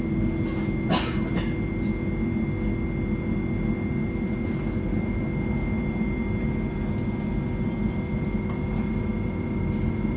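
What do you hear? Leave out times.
Interior running noise of an electric tram: a steady low rumble and hum from the car on the rails.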